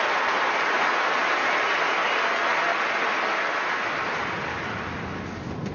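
A tennis crowd applauding after a point is won, the clapping thinning and dying away over the last couple of seconds.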